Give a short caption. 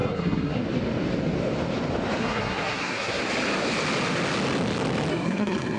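B-1B Lancer bomber's four afterburning turbofan engines at takeoff power.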